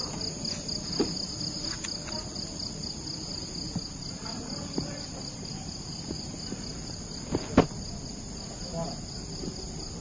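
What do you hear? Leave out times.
Crickets trilling steadily and faintly, a continuous high-pitched chirring.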